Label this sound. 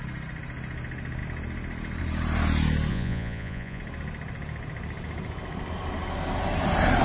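road traffic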